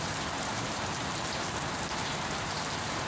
Soundscapes > Nature
Heavy heavy rain 12/27/2022
Heavy heavy rain
downpour, field-recordings, heavy-rain, raindrop, water